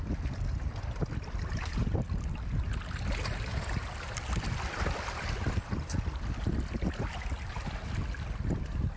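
Outdoor wind buffeting the microphone in a continuous low rumble. Crackly eating noises come through as baby king crab legs are bitten into and chewed, most plainly around the middle.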